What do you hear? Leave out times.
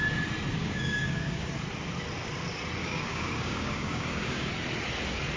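City street traffic: motorcycles and cars passing close by, a steady mix of engine hum and tyre noise.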